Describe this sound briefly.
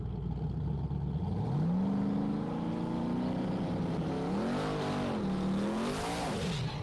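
Street drag cars accelerating hard: the engine pitch climbs, drops back at gear changes and climbs again, in two passes split by an abrupt cut.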